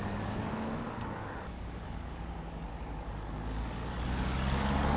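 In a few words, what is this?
car exhaust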